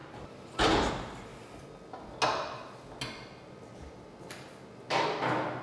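Loud metal-sounding bangs in an equine water treadmill chamber: four knocks one to two seconds apart, each dying away quickly.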